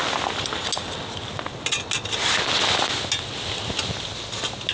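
Light metal clinks and knocks of an aluminium cooking pot being handled on a folding metal windshield stove and lifted off with a pot gripper, with a short scrape just before the middle.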